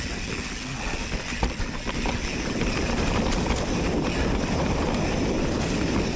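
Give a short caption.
Mountain bike riding down a dirt trail.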